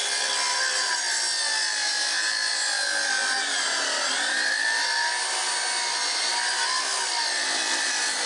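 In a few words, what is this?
power saw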